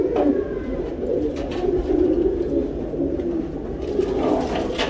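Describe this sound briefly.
Domestic pigeons cooing continuously in a loft, a low rolling coo that keeps going.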